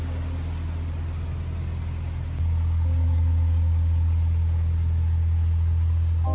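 Narrowboat's diesel engine running steadily at low speed, a deep continuous hum that gets louder about two and a half seconds in.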